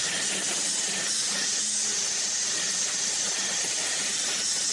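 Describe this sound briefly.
Battery-powered string trimmer running steadily, its line cutting through thick, overgrown kikuyu grass.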